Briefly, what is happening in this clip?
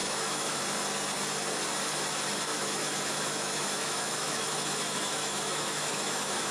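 A loud, steady machine-like whirring buzz with a constant pitch.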